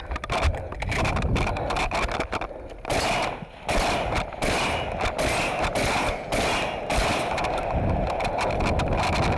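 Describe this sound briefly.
Close-range shotgun fire in quick strings of shots, loud enough to overload the microphone.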